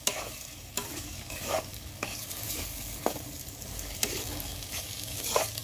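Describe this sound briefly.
Chopped onions sizzling as they fry in a pan over a wood fire, with a metal spoon scraping and clicking against the pan as they are stirred.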